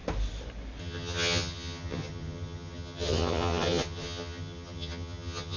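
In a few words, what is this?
box cutter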